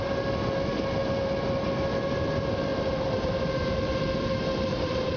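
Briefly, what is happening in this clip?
Battery-electric motors and propellers of a small FPV aircraft heard from its onboard camera: a steady whine that drifts slightly up and down with the throttle, over a rush of air noise.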